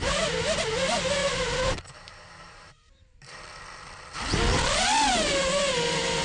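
Racing quadcopter's brushless motors (Lumenier RX2206 2350kv) and 5-inch triblade propellers whining, the pitch changing with throttle. A loud burst for about two seconds, a quieter stretch, then louder again from about four and a half seconds in, with a sharp rise-and-fall swoop followed by a slowly climbing whine.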